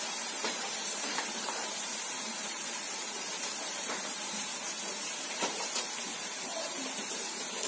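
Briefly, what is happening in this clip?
Tomato and chilli masala sizzling steadily in a steel frying pan on a gas flame.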